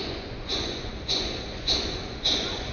Taipei, Taiwan - In the e-mall outside
Zhongzheng District, Taipei City, Taiwan, October 2012